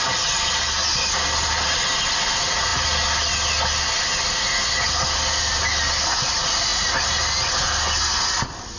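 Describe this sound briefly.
Handheld plasma cutter cutting a circle out of steel plate.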